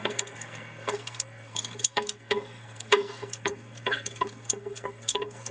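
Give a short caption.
Irregular metallic clicks and clinks of hand tools (spanner and socket ratchet) loosening the nuts and bolts on a Boxford lathe's motor drive unit.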